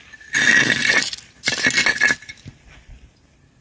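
Handling of a rusted metal kettle fragment on a rock: two short scraping clinks as it is picked up, the second ending about two and a half seconds in.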